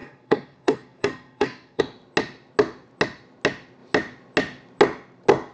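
Yellow-handled soft-faced hammer tapping a new bushing into the clutch cross-shaft bore of a Triumph TR4 gearbox bellhousing. It strikes in an even rhythm of about two and a half blows a second, fourteen in all, growing a little louder, and stops near the end.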